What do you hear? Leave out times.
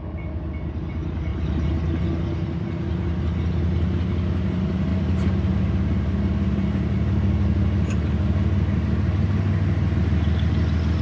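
CSX ES40DC diesel-electric locomotive's GE GEVO-12 engine running as it approaches at slow speed.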